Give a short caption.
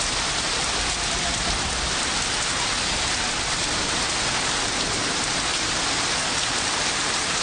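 Heavy thunderstorm rain pouring down steadily in wind.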